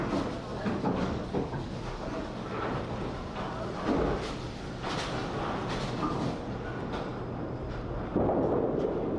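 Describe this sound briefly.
Candlepin bowling alley.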